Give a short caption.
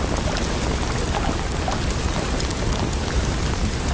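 Steady rain noise, with a low rumble underneath and scattered small ticks of drops.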